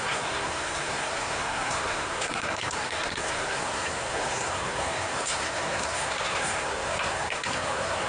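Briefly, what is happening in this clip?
A cat eating dry treats.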